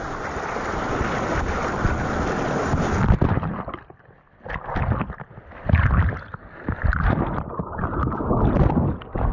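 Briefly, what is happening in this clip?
Rushing river water and white-water rapids, a steady loud wash with wind on the microphone, later with splashing against a raft.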